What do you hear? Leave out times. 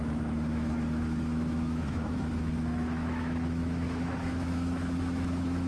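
Motorcycle engine running steadily under way, over wind and road noise.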